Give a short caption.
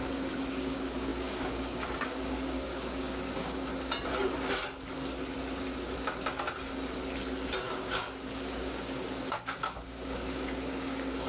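Metal tongs and a metal baking tray clinking and scraping now and then as smoked Cornish game hens are lifted off a pellet smoker's grate, over a steady hum.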